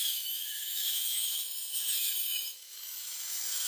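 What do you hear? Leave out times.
Handheld electric angle grinder with a cutting disc slicing through a square wooden post: a loud, steady, high-pitched grinding whine.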